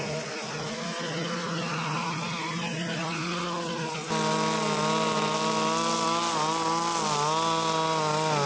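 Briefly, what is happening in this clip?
Zenoah BCZ261 brush cutter's 25.4 cc two-stroke engine running at high revs while its nylon cutter head cuts grass.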